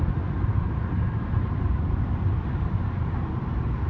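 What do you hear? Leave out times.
Audi A5 driving fast through a road tunnel, heard from inside the cabin: a steady low rumble of engine, tyre and road noise with a faint whine above it.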